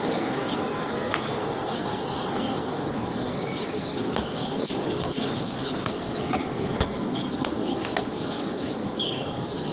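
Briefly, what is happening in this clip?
Birds chirping in the background, with irregular sharp taps and clicks from hand work with leather and tools at a workbench.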